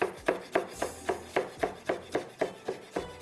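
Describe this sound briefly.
Kitchen knife chopping fresh coriander leaves on a cutting board: a single stroke.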